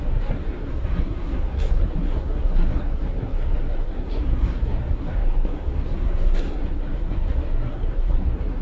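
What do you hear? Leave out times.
Inside a JR West KiHa 47 diesel railcar with a Komatsu engine and KTF3335A transmission: steady low running rumble of the engine, transmission and wheels on the rails as the train slows from about 66 to 46 km/h. A few sharp clicks come through along the way.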